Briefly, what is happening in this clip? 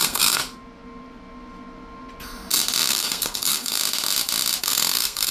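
Wire-feed welder arc crackling steadily as a bead is laid.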